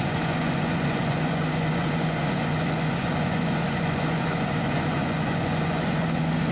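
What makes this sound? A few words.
backhoe engine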